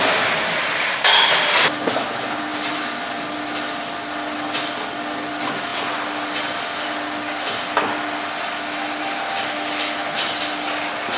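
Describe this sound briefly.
Crate stacking and destacking line running.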